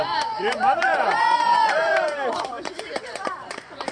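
Several people calling out and shouting, their voices overlapping, with long drawn-out calls and no clear words, over scattered short clicks.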